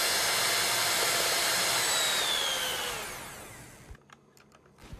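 Electric hand mixer beating a thick cream and condensed-milk batter, running steadily, then switched off about three seconds in and winding down to a stop, its whine falling in pitch.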